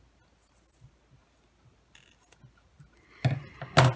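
Metal scissors cutting through a ribbon near the end, closing with a sharp snip, after a few faint handling rustles.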